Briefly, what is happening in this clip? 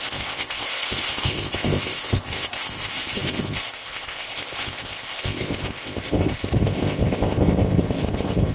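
Stick-welding arc crackling and hissing as an old 6013 rod burns at about 90 amps on DCEN into quarter-inch mild steel plate, fed by a tiny handheld stick welder.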